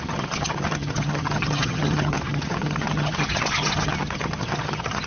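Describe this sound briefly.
Muddy water splashing.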